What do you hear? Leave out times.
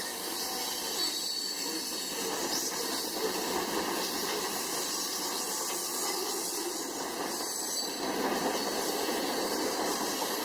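Freight train cars rolling past: a steady rumble and hiss of steel wheels on the rails, with scattered clicks of wheels over rail joints.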